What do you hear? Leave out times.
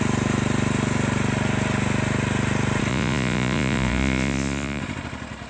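Honda FF500 tiller's single-cylinder four-stroke engine running steadily.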